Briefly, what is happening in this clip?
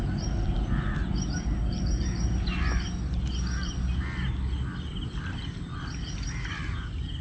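Birds calling in the mangroves: many short repeated calls and quick high trills over a steady low rumble.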